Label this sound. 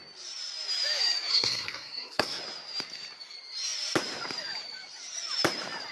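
fireworks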